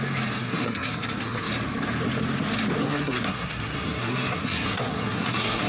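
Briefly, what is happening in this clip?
1995 Jeep Wrangler's engine running at low revs as it crawls up a rocky trail, its pitch rising and falling with the throttle and growing louder as it comes closer, with tyres crunching over rock.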